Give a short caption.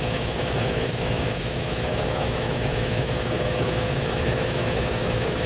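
Worx Hydroshot cordless pressure washer spraying water to rinse an engine bay.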